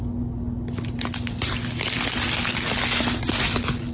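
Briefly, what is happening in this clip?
Clear plastic bags of round diamond-painting drills being handled.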